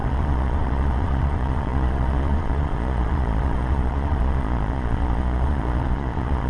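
Cessna 150's Continental O-200 four-cylinder engine and propeller running steadily at reduced power, about 1300 rpm, with airflow noise, heard inside the cabin.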